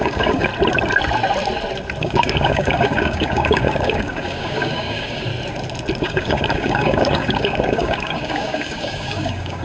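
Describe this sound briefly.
Scuba diver's exhaled bubbles and regulator breathing, heard muffled through an underwater camera housing.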